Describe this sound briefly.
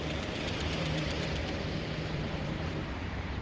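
An engine running steadily with a low hum.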